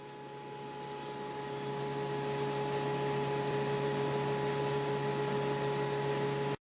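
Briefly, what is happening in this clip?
Table saw running with a steady motor whine.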